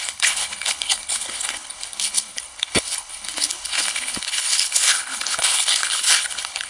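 Paper packets crinkling and rustling as they are unfolded in the hands, with two sharp snaps, about half a second in and about five and a half seconds in.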